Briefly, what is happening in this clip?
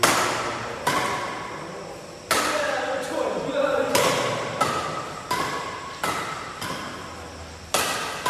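Badminton rally.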